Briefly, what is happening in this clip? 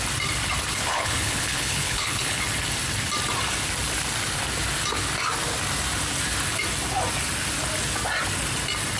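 Food frying in hot oil in a pan while being stirred: a few utensil clicks and knocks against the pan over a soft sizzle.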